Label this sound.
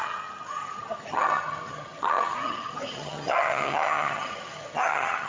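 dog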